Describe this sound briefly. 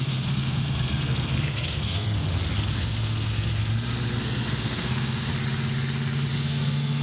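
Rear-wheel-drive bomber-class stock car engines running on a dirt oval.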